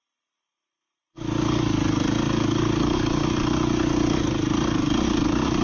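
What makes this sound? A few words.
motorcycle engine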